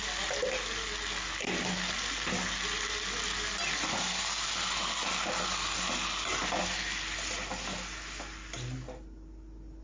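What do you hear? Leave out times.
Boiled potatoes and spice masala sizzling in oil in a metal karai while a spatula stirs them, scraping and knocking against the pan, as the masala is fried down onto the potatoes.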